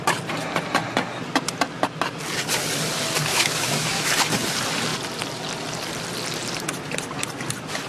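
A flat metal blade taps quickly against a cutting board as fish cake paste is spread and shaped, about five taps a second. About two and a half seconds in, the tapping gives way to a steady hiss of hot oil as fish cakes deep-fry.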